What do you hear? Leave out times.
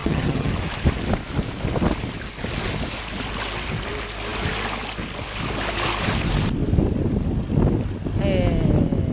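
Wind buffeting the microphone over water rushing past a sailboat's hull.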